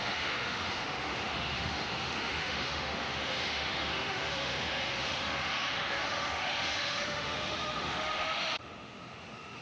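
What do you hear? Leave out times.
Airliner engines running loud and steady, with tones in the sound that slowly rise in pitch.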